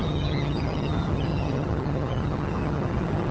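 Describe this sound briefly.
Lake Michigan waves washing and splashing against a rocky breakwater.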